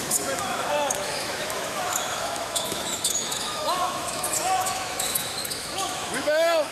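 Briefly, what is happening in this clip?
Basketball game on a hardwood gym floor: balls bouncing, sneakers squeaking, and indistinct shouts from players and onlookers, echoing in the large hall.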